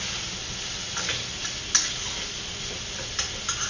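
Leftover rice with carrot and onion frying in a little lard in a saucepan, sizzling steadily while a spoon stirs it. A few short clicks and scrapes of the spoon against the pan.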